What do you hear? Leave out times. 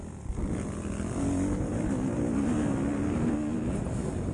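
Motocross bike engine heard from the rider's own onboard camera, with wind buffeting the microphone.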